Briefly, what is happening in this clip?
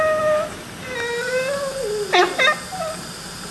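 Oriental Siamese cat meowing and chirping in a string of about nine short calls, the first the longest and loudest, some bending up or down in pitch: the excited talking a cat does while watching birds through a window.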